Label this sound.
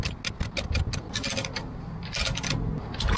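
ratchet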